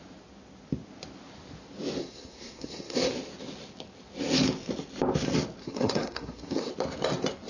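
Kitchen knife cutting down through a caramel-coated apple: crisp crunching and crackling of the caramel coating and the apple flesh, in uneven bursts from about two seconds in, loudest in the second half.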